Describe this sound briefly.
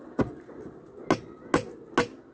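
A machete used as a hammer, striking a nail into split-bamboo slats: two single knocks.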